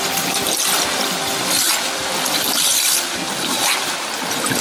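Oars dipping and splashing in a river as a raft is rowed, about one stroke a second.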